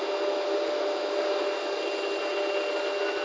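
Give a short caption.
Chencan CC-M1325A-3 CNC wood router running: the spindle whines steadily over a constant rushing noise as the bit routes a wooden panel.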